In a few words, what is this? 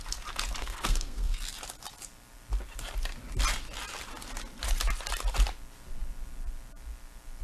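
foil wrapper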